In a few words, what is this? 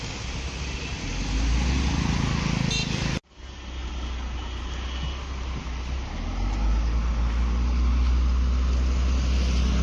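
motor grader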